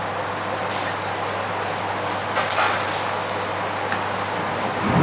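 Mostly faint background hiss, with soft handling noises from blanched bok choy being arranged around a plate: a brief crackle about two and a half seconds in and a louder rustle in the last half-second.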